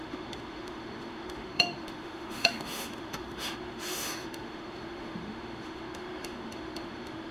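Chopsticks clinking twice against a ceramic rice bowl, with a short ring, then three short slurps as rice and egg are shoveled from the bowl's rim into the mouth.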